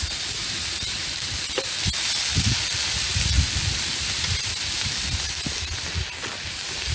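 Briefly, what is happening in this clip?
Thick-cut bacon slabs sizzling steadily on a hot black steel griddle plate over a campfire. A few sharp clicks and knocks come through the sizzle.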